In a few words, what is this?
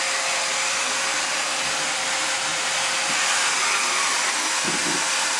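vacuum cleaner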